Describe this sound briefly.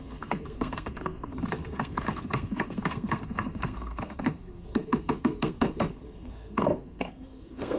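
A screwdriver stirring hot detergent water in a plastic tub, its shaft clicking and tapping rapidly against the plastic sides while the soaking solution for loosening threadlocker is mixed.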